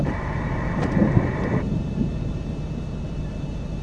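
Steady low rumble, with a steady high tone lasting about a second and a half near the start and a few sharp clicks.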